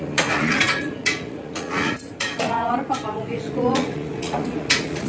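A steel ladle stirring food in a metal kadhai, scraping and clinking against the pan in an irregular run of knocks.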